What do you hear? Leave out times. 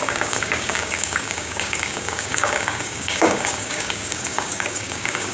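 Dried rava (semolina) papads frying in hot oil in a kadai: a steady sizzle full of small crackles as they puff up. A few sharper taps come from the metal slotted spoon turning them in the pan.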